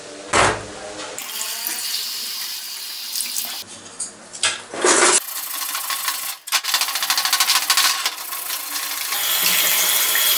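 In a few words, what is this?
metal parts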